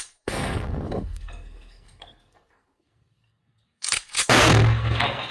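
Two loud blasts from a homemade cannon, about four seconds apart, each with short clicks just before it and a long fading rumble after, with glass soft-drink bottles shattering.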